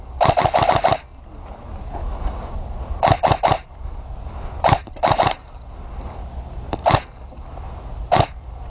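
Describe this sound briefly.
Airsoft rifle fired at close range in short rapid bursts and single shots, each shot a sharp snapping crack.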